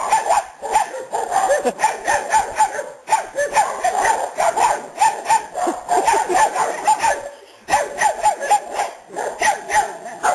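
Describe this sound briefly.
Several puppies barking and yapping over and over, their high, overlapping barks nearly continuous with a few brief pauses. They are barking at a chicken they are too scared to go near.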